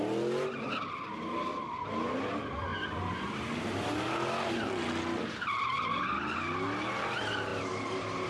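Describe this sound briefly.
Pickup truck engine revving hard again and again, each rev rising in pitch, while its tyres squeal steadily in a burnout, spinning through clouds of tyre smoke.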